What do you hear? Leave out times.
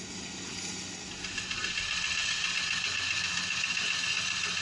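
A two-wheel walking tractor's single-cylinder diesel engine idling with a fast, even knocking beat.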